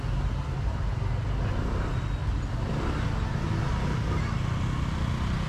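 Street traffic: a car engine and motorbikes running, a steady low rumble with road noise.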